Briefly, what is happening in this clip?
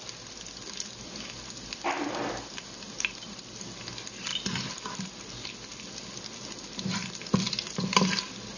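Pounded dried anchovies frying in hot oil with tempering seeds in a Noxxa electric pressure cooker's inner pot. The oil sizzles steadily while a wooden spatula stirs and scrapes, knocking against the pot at irregular intervals.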